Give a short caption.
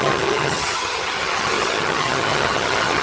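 Table saw ripping a pine board: a loud whining cut.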